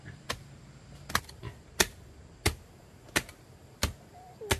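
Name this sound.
tool strikes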